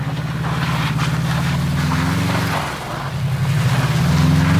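Subaru Impreza's turbocharged flat-four engine revving hard under acceleration on snow. The revs climb, dip briefly about two and a half seconds in, then climb again to their loudest near the end.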